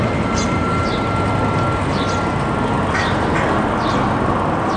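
Iyotetsu 5000-series low-floor tram easing slowly up to the platform with a low, steady rumble and a faint steady whine, while small birds give repeated short, high, falling chirps.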